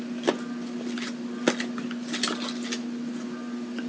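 A few light clicks and rustles of coins and their holders being handled while searching through a box of coins, over a steady low hum.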